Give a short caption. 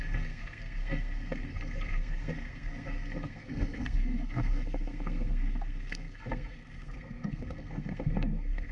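Phantom sailing dinghy moving fast through choppy water: water rushing and splashing along the hull, under heavy wind rumble on the microphone that swells and eases with the gusts.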